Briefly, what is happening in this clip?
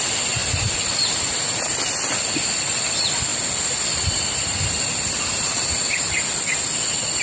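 Steady high-pitched chorus of insects, like crickets or cicadas, holding one unbroken drone, with a few faint short chirps and soft low thumps.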